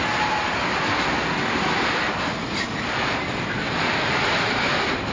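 Container freight train rolling past, a steady noise of wagon wheels running on the rails, with a sharp click about halfway through.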